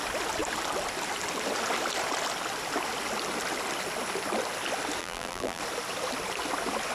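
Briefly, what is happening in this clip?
Running water, a steady flowing wash with scattered small clicks.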